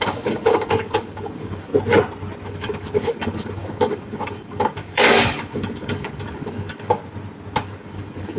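Irregular small clicks, ticks and scuffs of plastic cable glands being turned and cables pushed through them by gloved hands on a solar PV combiner box, with one louder scrape about five seconds in.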